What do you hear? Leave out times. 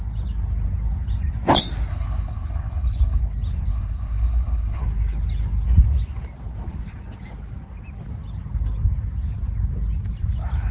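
A golf driver striking a teed ball.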